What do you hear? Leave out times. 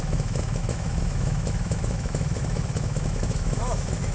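Trials motorcycle engine idling close by, a steady low rumble, with faint voices of other riders calling out from down the trail.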